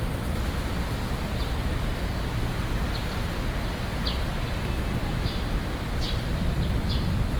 敦安公園, Da’an Dist., Taipei City - in the Park
Thunder, Upcoming rain